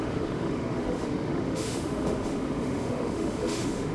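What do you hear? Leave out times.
Cercanías Madrid electric commuter train running, heard from inside the carriage: a steady rumble of wheels on rail with motor hum.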